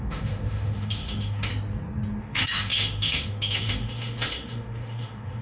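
Pull-chain switches on a 42-inch Menards TOC Eros ceiling fan clicking a number of times as the light comes on and the motor starts the blades turning, over a low steady motor hum. The loudest clicks come close together about two and a half seconds in.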